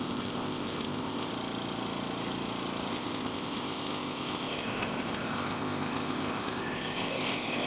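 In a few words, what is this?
boat motor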